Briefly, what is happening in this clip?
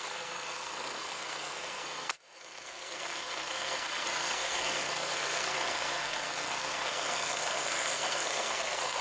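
Oscar 118 Hobby band sawmill running steadily, its 6.5 hp Briggs & Stratton engine driving the band blade through a cant.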